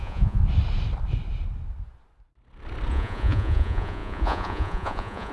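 A light aircraft's engine running at a distance, under a low rumble of wind on the microphone. The sound drops out briefly about two seconds in, then the rumble carries on.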